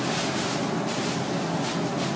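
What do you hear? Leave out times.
Irregular short scraping strokes of a knife working a razor fish's skin off the flesh on a plastic cutting board, over a steady background noise with a faint hum.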